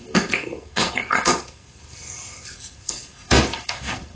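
Plastic squeeze bottle of acrylic paint being handled over a canvas: a quick run of sharp clicks and knocks in the first second and a half, then one louder thump about three and a half seconds in.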